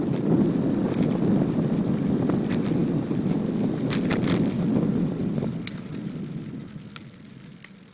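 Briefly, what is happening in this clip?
Wind and road rush from riding a Brompton folding bicycle on a paved road.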